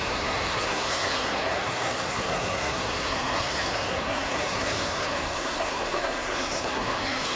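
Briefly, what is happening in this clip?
Intermodal freight train cars rolling past at speed close by: a loud, steady rush of steel wheels on rail.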